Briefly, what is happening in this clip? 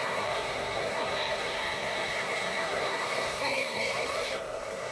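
Small electric drive motors and gearboxes of RC construction models whining as an RC wheel loader pushes an RC dump truck through soft dirt.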